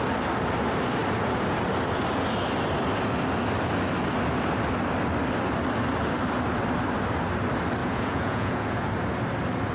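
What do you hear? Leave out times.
Rubber-tyred Montreal metro train pulling into the station alongside the platform.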